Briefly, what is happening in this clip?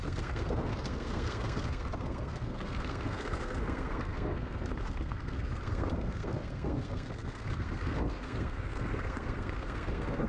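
Wind buffeting the microphone while an electric mountain bike rolls over a loose stony trail, with continual tyre crunch and scattered knocks and rattles from the bike over the rocks.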